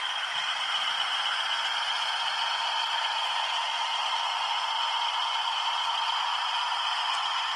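Model diesel locomotives with DCC sound decoders running on the layout. The diesel engine sound plays through the models' small onboard speakers, mixed with the rattle of the wheels and motors on the track. It runs steadily, with a faint low hum joining about four and a half seconds in.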